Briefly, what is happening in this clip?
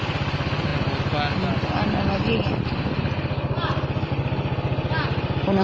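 Motorcycle engine running steadily as the bike rides along, with scattered talk over it.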